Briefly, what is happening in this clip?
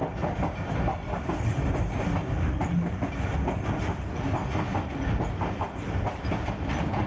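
PHA-20 diesel locomotive running at speed, heard in the cab with the side door open: a loud, steady rush of running noise with the clickety-clack of the wheels over the rail joints.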